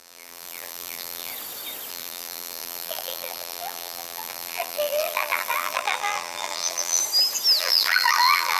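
Birds singing over a steady high insect chirr, the sound fading in at the start. The birdsong grows busier and louder, with many quick rising and falling whistles in the last few seconds.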